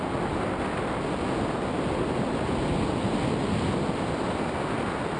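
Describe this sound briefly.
Steady rush of wind buffeting the microphone of a camera mounted on a tandem hang glider in flight.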